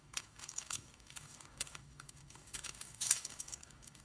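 A bunch of small metal keys on a key ring jingling and clinking as they are handled and sorted, in scattered light clinks with a louder cluster about three seconds in.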